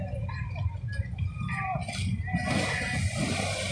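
A person coming off a water slide and splashing into the pool: a loud rush of water about two and a half seconds in, lasting under two seconds, over a steady low rumble.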